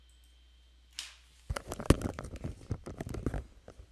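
Irregular clicks, taps and rustling close to the microphone, starting about one and a half seconds in after a brief rustle; before that only a faint low hum.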